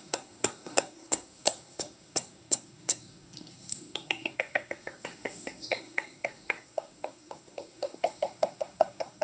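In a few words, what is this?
clicks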